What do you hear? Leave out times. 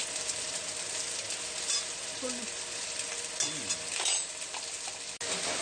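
Potato and pointed gourd pieces frying in oil in a steel kadai, a steady sizzle.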